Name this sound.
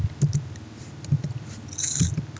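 keyboard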